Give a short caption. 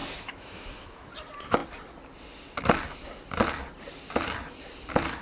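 Kitchen knife dicing bell pepper and onion on a wooden cutting board.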